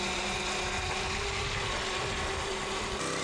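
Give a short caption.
A mini bike's small engine running as it is ridden.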